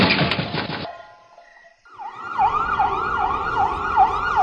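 A loud rushing noise that cuts off about half a second in, then an emergency vehicle's siren wailing quickly up and down, a little over two sweeps a second.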